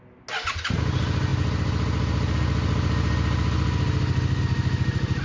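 Suzuki SV650's V-twin engine starting, catching about half a second in and settling into a steady idle with an even, fast pulsing beat. It is being run to circulate and warm freshly changed oil.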